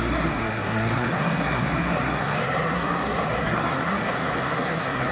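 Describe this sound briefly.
Kubota tractor's diesel engine running under load as it pulls a rotary tiller through flooded paddy mud.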